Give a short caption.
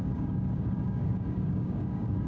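Cabin noise of an Airbus A350-900 climbing out after takeoff: its Rolls-Royce Trent XWB engines at climb thrust give a steady rushing drone with a low hum and a few faint steady tones.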